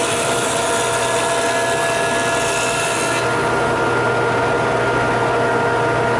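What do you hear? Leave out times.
Jet JJP-12HH 12-inch jointer with a helical cutterhead, together with a dust collector, running at a steady pitch while a birch board is face-jointed.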